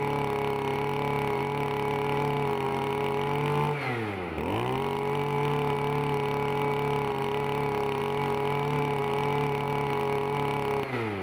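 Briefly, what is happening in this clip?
Echo Kioritz 265 brush cutter's small two-stroke engine running on test at high revs, throttle held open.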